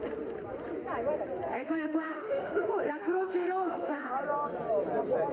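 Several people talking over one another in a small group: overlapping chatter, with no single clear voice.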